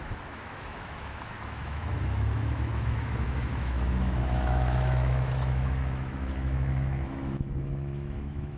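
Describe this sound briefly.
A car passing close by.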